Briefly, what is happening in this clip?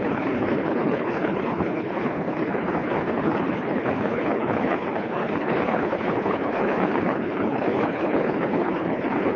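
Steady wind rushing over the microphone of a mountain bike's on-board camera as the bike rides at speed, an even rushing noise with no pauses.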